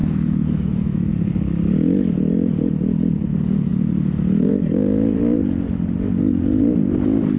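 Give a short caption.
Honda 250 dirt bike engine running under way, its pitch rising and falling as the throttle opens and closes.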